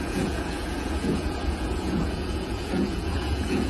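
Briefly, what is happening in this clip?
Ex-LNER B1 steam locomotive 61306 working hard as it pulls its train away, with steam hiss and the rumble of the coaches.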